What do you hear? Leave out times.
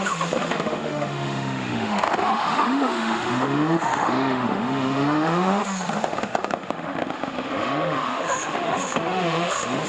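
Autocross car's engine revving up and down over and over as it slides through the turns, with tyres squealing and skidding on the tarmac.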